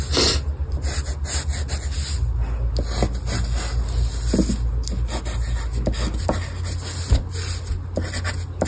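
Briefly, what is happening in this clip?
A crayon scratching across paper in quick drawing strokes, with now and then a sharper scrape.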